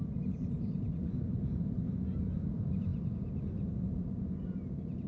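Steady low rumble of boat engines across the water. Faint rapid chirping from small birds comes through a few times.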